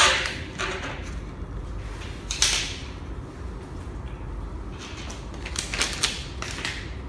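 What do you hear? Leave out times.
Packaging being handled as a circuit board and its cables are unpacked: a cardboard box and a crinkly plastic anti-static bag rustle and crackle in irregular bursts, with small clicks.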